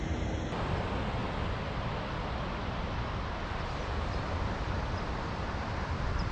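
Wind buffeting the microphone in a steady low rumble, over the even hiss of ocean surf breaking on the beach.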